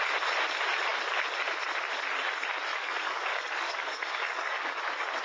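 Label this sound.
applause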